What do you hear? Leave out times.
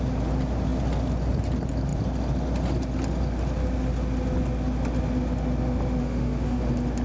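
Hotchkiss M201 jeep's four-cylinder side-valve engine running at road speed from the driver's seat, with a steady low rumble underneath.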